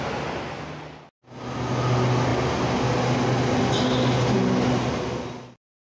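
Steady rumble of traffic and machinery at an elevated rail platform. After a sudden break about a second in, louder steady noise with a low hum returns and cuts off abruptly at the end.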